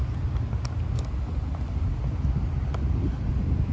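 Steady low rumble with a few faint clicks.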